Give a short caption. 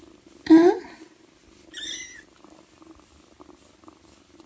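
Kitten purring steadily while it is petted. Over the purr come three short, pitch-bending vocal sounds.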